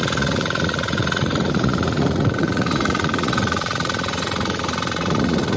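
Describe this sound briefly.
KisanKraft KK-IC300D power weeder's 6 HP single-cylinder diesel engine running steadily under load as its rotary tines work the soil between crop rows.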